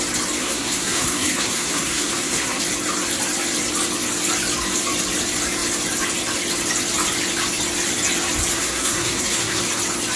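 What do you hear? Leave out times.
Aquarium filter running: a steady trickle of water with a low hum from its pump.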